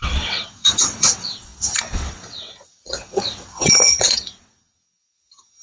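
Metal hand tools, a T-handle socket wrench and a steel rod, knocking and clinking against an aluminium motorcycle cylinder head in a string of irregular taps. The loudest is a ringing metallic clink about four seconds in, followed by a quiet stretch and one last sharp knock near the end.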